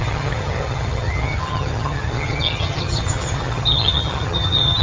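Birds chirping and singing over a low, steady outdoor rumble. Short rising chirps come in about one and a half seconds in, and higher chirps and trills follow from about three seconds on.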